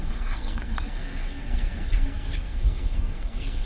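Wind buffeting the microphone in a low, uneven rumble, with faint bird chirps over it.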